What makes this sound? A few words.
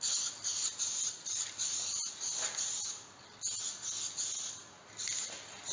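spray paint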